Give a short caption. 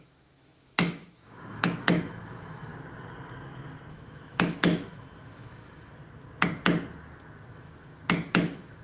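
Mallet blows on a leather stamping tool pressing a pattern into tooled holster leather laid on a stone slab.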